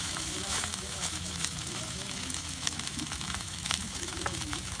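Raw beef burger patty sizzling in a hot pan over a wood fire: a steady hiss with frequent small pops.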